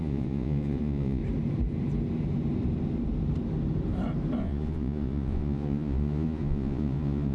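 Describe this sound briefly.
Cabin noise inside a Boeing 737-300 moving on the ground after landing: a steady low rumble from its CFM56-3 turbofan engines at low power and the airframe rolling over the taxiway.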